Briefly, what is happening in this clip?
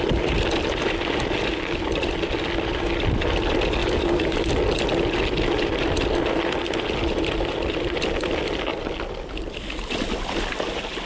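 Gravel bike tyres rolling over a rough, stony track, with small stones crunching and clicking under the wheels and the bike rattling. Wind buffets the GoPro microphone in low gusts.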